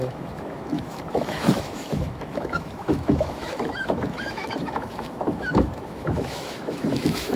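Irregular knocks and bumps on a plastic sit-on-top kayak as the angler shifts about and handles his catch and gear.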